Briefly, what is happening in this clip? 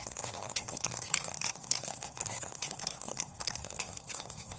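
Pulley of a homemade cable winch running along its steel wire cable under load: a steady, dense crackling rattle with a constant high hiss.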